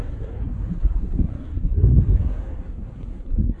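Wind buffeting the microphone in uneven gusts, a low rumble that swells and fades.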